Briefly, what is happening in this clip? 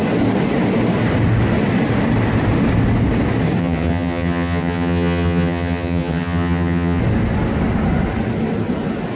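A KRL Commuter Line electric train running along the platform, its wheels rumbling steadily on the rails.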